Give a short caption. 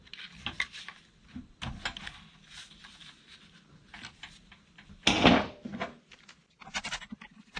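Irregular metal clicks, scrapes and knocks of a hand tool turning the bearing adjusters on a differential carrier, as they are run in to set zero side play.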